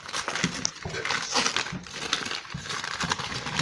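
Glossy printed leaflet paper crinkling and rustling in irregular crackles as hands unfold a small wrapped packet.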